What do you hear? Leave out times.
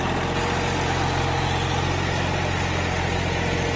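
Fiat 480 tractor's three-cylinder diesel engine running steadily while it pushes soil with a front blade.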